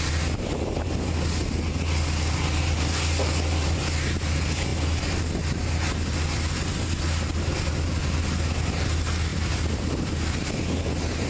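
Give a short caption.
Pressure washer wand spraying the wheels and tyres of a dump truck trailer: a steady hiss of the water jet over a constant low engine hum.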